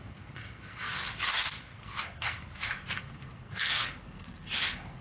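Several brief rustling, scuffing noises, about four in all, the loudest about one and a half seconds in and again near four seconds, over a faint steady low hum.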